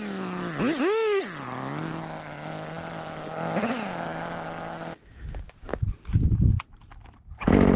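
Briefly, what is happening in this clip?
Echo CS-280TES two-stroke top-handle chainsaw cutting branches, its engine pitch rising and falling as it is revved.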